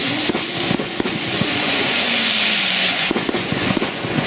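Ground bloom flower spinner firework spinning on the ground and spraying sparks with a steady loud hiss, sharp crackling pops scattered through it. A faint low tone slowly falls in pitch over a few seconds.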